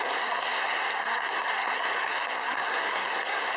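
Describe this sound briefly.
Large arena crowd applauding.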